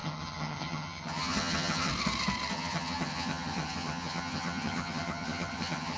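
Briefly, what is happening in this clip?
Electric sewing machine stitching a binding and reinforcement patch onto marine fabric. It runs in stop-start spurts, the motor speeding up and slowing down.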